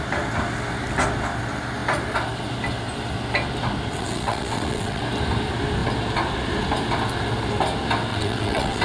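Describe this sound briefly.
Water well drilling rig running while drilling, a steady engine and hydraulic drone with frequent sharp clicks and knocks over it.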